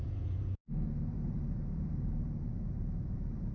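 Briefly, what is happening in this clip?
GMC 3500's 6.2-litre diesel V8 running under way, heard from inside the cab as a steady low drone over road noise.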